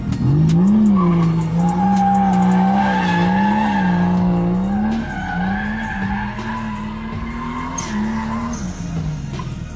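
Drift car sliding: the engine is held high in the revs, its pitch rising and falling as the throttle is worked, over a steady tyre squeal. The engine note drops and the sound eases near the end.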